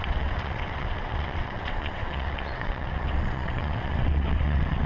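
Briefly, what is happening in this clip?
Steady wind buffeting a bike-mounted action camera's microphone while riding a mountain bike along a gravel path, with the rumble of tyres on gravel underneath.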